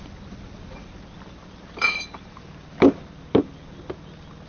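A short ringing clink about two seconds in, then two sharp knocks about half a second apart, the first the loudest, and a faint tick after.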